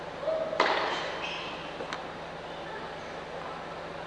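A tennis ball thudding once on the indoor hard court, echoing in the hall, with a fainter tap about a second later.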